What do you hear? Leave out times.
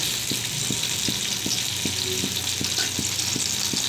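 Tofu cubes frying in hot oil in a wok, a steady sizzle, with a spatula stirring and scraping through them.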